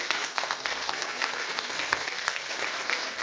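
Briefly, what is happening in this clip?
Audience applauding: many hands clapping in a dense, steady stream that starts a moment in.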